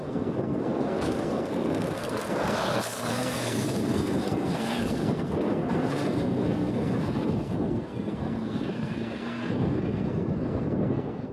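Small slalom racing car's engine running hard as the car comes through the cone chicane, passes close by and pulls away, its pitch holding briefly and changing several times as it accelerates between the cones.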